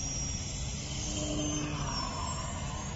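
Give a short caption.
A round-the-pole high-wing model plane's small motor whines faintly as it circles.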